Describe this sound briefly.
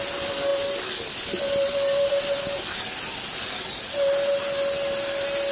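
Cordless drill cutting holes in a gypsum board ceiling: a steady hiss with the motor's whine coming and going in about six runs.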